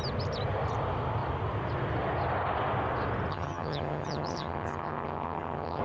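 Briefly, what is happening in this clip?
Jet engine noise of an Airbus A320-200 climbing away after takeoff: a broad, distant rumble that swells and ebbs in slow waves and slowly fades as the airliner recedes. Small birds chirp over it throughout.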